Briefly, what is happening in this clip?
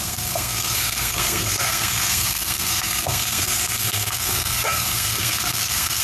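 Chicken pieces with onion, garlic and ginger sizzling in oil in a nonstick pot as a spatula stirs them. Steady frying hiss, with irregular clicks and scrapes of the spatula against the pot.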